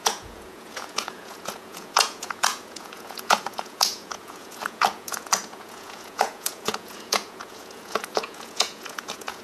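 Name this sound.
slime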